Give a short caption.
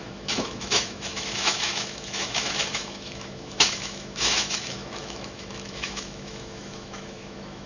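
Plastic bag crinkling and rustling as kittens pounce on it and burrow into it, in irregular bursts.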